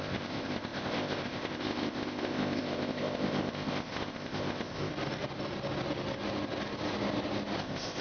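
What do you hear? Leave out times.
City bus heard from inside the passenger cabin while moving: steady engine and road noise with small rattles, and a faint whine that slowly rises and falls in pitch as the bus speeds up and slows down.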